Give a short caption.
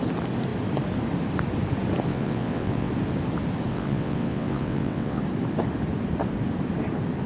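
A steady high-pitched insect chorus, with scattered crunching footsteps on a gravel track.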